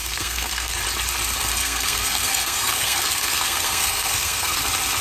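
Onion and garlic sizzling steadily in a hot cast-iron skillet as chicken bone broth is poured in from a carton.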